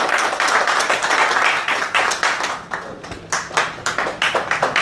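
Audience clapping, dense at first and thinning to more separate claps toward the end.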